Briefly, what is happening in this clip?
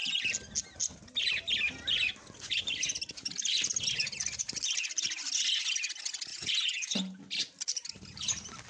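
A flock of budgerigars chattering: rapid high chirps and warbles, with a couple of short lulls.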